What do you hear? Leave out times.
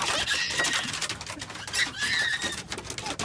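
A toddler squealing and giggling in high, gliding squeals.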